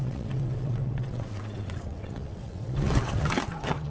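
Ram Rebel pickup's engine pulling under throttle on a steep sand climb, heard from inside the cab as a steady low drone. A short cluster of knocks and rattles about three seconds in as the truck jolts over the ground.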